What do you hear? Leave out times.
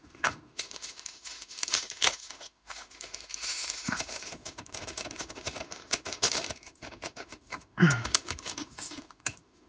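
Many tiny clicks and plastic crinkling as diamond-painting resin drills are handled in a plastic baggie and tipped into a small plastic storage pot.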